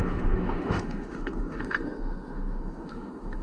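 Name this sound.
pond water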